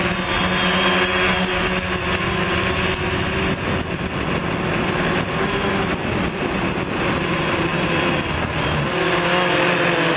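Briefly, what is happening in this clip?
DJI Phantom quadcopter's motors and propellers whining steadily, heard close up from the camera mounted on the drone; the pitch dips and rises several times as the motors change speed.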